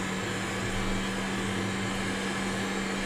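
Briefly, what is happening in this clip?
Hot-air rework station blowing steadily onto a memory chip to melt its solder so the chip can be lifted off the board.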